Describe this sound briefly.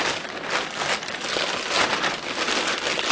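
Black plastic mailing bag crinkling and rustling continuously as it is opened and tipped upside down to empty it, with many sharp crackles.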